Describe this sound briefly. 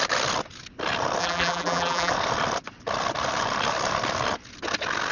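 Sandpaper on a small hand-held sanding block scraping back and forth over cured epoxy and phenolic microballoon filler, sanding the excess flush along a battery hatch seam. The scratchy rubbing is steady.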